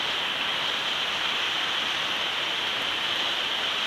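Steady, even hiss picked up by the outdoor nest-cam microphone, with no distinct calls or knocks.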